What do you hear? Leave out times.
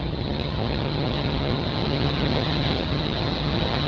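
Whitewater rapids rushing, a loud, steady wash of moving water, with wind buffeting the GoPro's microphone.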